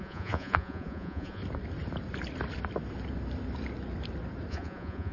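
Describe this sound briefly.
River-bank ambience: a steady low rumble of wind and moving water.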